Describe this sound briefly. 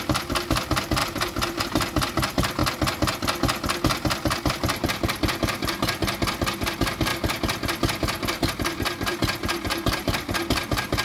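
Lister A type Junior vertical single-cylinder petrol stationary engine running steadily, its exhaust beating in a quick, even rhythm.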